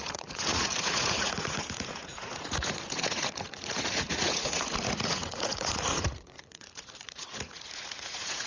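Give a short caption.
Thin clear plastic packaging crinkling and rustling as it is handled and pulled around a camera.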